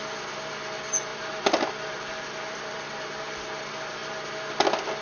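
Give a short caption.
1955 Logan 11x36 metal lathe running with a steady hum while an inside chamfer tool in its collet cuts the mouths of .308 Winchester brass cases.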